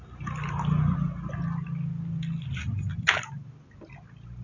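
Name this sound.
water pouring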